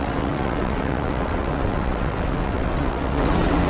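Bus engine running with steady road noise, a continuous low rumble. A short hiss comes near the end.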